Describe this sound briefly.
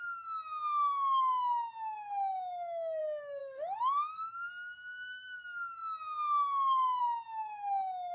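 Police siren wailing.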